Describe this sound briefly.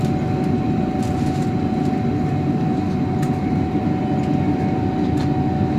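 Berlin S-Bahn electric train heard from inside the carriage while running.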